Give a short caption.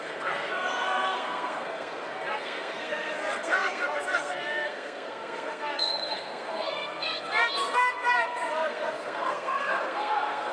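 Arena crowd and coaches shouting over one another during a wrestling bout, a dense mix of many voices. A referee's whistle blows briefly a few times.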